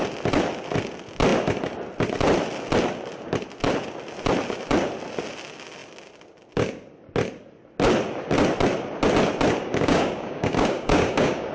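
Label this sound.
fireworks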